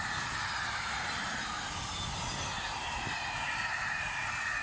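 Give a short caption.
Intermodal freight train's loaded container flat wagons rolling past close by, a steady rumble and hiss of wheels on rail with wavering whistle-like tones from the wheels.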